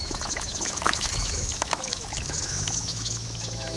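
Irregular splashing and sloshing in shallow, duckweed-covered pond water, a run of short wet clicks and splashes.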